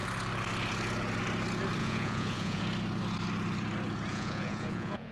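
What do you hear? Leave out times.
Fairey Swordfish biplane's Bristol Pegasus nine-cylinder radial engine opening up to high power on the ground, loud and steady. After an abrupt cut, the biplane flies past with its engine and propeller note sweeping as it goes by.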